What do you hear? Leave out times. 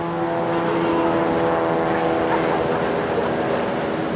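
A droning engine.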